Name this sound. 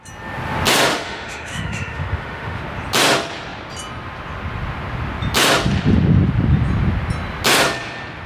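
air pistol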